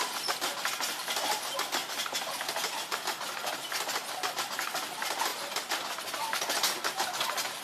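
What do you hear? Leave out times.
Loaded grain hopper cars of a freight train rolling past, with a steady, dense clatter and rattle of wheels on the rails.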